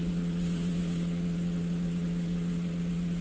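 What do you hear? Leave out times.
A low, steady electrical hum with a faint hiss, unchanged throughout.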